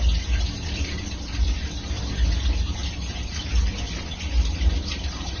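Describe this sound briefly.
Water gushing steadily out of a washing machine's drain hose and splashing onto a concrete floor, over an uneven low rumble. The drain flows strongly because the clog of lint and leftover bits from the washing has been cleared.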